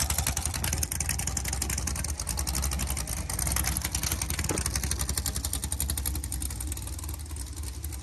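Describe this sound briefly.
A car engine idling with a deep, steady rumble.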